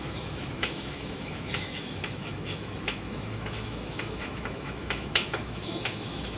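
Chalk writing on a chalkboard: short taps and scratches of the chalk at an uneven pace over a low, steady room hiss.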